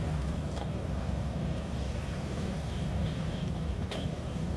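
Steady low rumble of wind on the microphone at the shoreline; in the second half a bird chirps several times in short, high, wavering notes.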